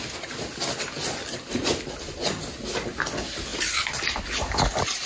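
Pet raccoon making faint snuffling and lip-smacking sounds, with one sharp tap about four and a half seconds in.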